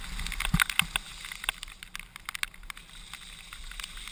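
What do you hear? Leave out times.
Mountain bike descending a rough forest trail.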